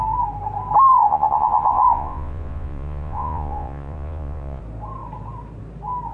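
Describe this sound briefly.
Zebra dove (perkutut) singing.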